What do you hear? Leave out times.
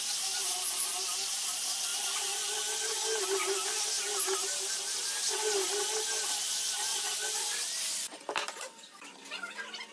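Angle grinder fitted with a sanding disc running against a wooden tabletop: a steady high whine whose pitch wavers slightly as it is worked over the surface.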